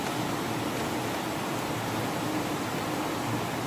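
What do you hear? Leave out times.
Rain falling steadily: a constant, even rush of drops that holds the same strength throughout.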